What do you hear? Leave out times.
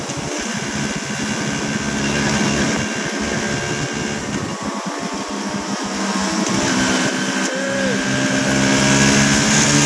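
Motor scooter engine running as it rides, its pitch rising and falling with the throttle.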